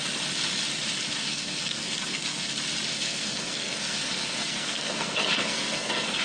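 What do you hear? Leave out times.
Hirail rotary dump truck's engine running while its bed tips sideways and a load of dirt and mud slides out down the bank.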